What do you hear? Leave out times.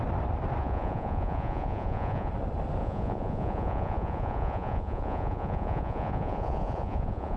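Loud, steady wind noise battering the microphone of a Honda CBF600 motorcycle riding at road speed.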